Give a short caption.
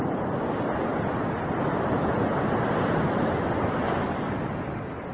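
Ocean surf.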